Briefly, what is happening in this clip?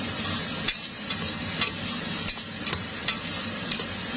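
Chopped onion, garlic and red bell pepper sizzling in oil in a stainless steel pot, steady frying throughout. A metal spoon stirs and scrapes against the pot.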